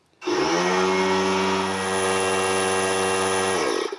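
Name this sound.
air compressor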